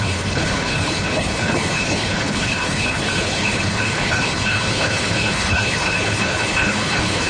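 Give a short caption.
Freight train of tank cars and covered hoppers rolling past: a steady rumble and rattle of steel wheels on the rails, with a thin high ringing tone running over it.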